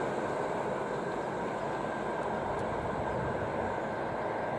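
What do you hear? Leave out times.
Passenger train hauled by ST44-1228, a Soviet-built M62-type diesel locomotive, running away along the track, its rumble fading steadily as it recedes.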